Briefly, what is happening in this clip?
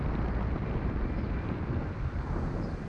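Wind buffeting the microphone of a moving electric unicycle, a loud low rumble with no steady pitch.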